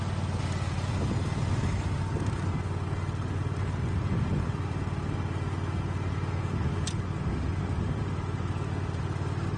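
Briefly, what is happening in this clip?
Single-cylinder petrol engine of a riding lawn mower running at a steady speed as the mower drives across the grass.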